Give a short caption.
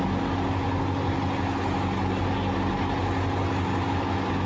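Engines of a Blaw-Knox PF-161C asphalt paver and the dump truck feeding it running steadily.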